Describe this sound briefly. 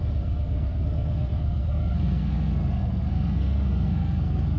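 Harley-Davidson Fat Boy Lo's V-twin engine running as the bike rides along.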